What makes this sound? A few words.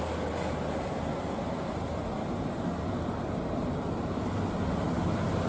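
jet engine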